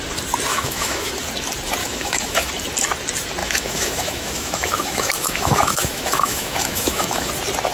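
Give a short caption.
Dog gnawing and chewing on a piece of pine: faint scattered crunches and clicks.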